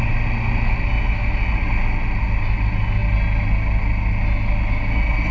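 Motorcycle engine running steadily at cruising speed, with wind rumbling on the microphone of a camera mounted on the moving bike; the engine's pitch creeps up slightly near the end.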